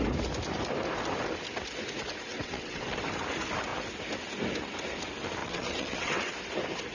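Inflatable snow tube sliding fast down a plastic bristle summer tubing mat: a loud, steady rushing hiss crackling with many small clicks, with wind on the microphone.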